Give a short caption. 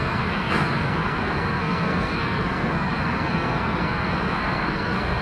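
Jet engine noise from a flydubai Boeing 737 MAX 8 taxiing, its CFM LEAP-1B turbofans at low thrust: a steady rumble and hiss.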